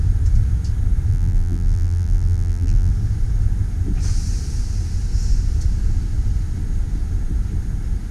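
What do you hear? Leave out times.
Low rumble of a passenger train carriage rolling slowly, heard from inside the carriage, with faint clicks and knocks.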